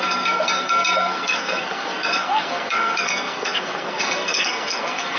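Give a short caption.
Many metal livestock bells jingling and clanking irregularly as the animals move, in a busy, overlapping ringing.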